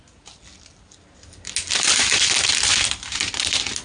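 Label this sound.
plastic packet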